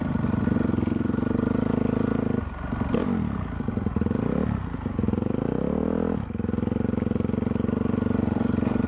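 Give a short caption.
Honda CRF450R single-cylinder four-stroke motocross engine running hard under load, its revs dipping and climbing again several times.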